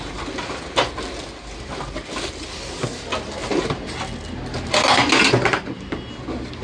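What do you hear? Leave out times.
Toy coin-bank almirahs being unpacked from cardboard boxes and plastic wrapping: scattered light clicks, clinks and knocks of box flaps and the toys.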